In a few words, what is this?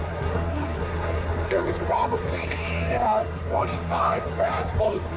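outboard motor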